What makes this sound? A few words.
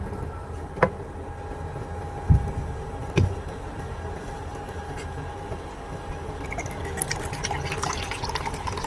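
pouring liquid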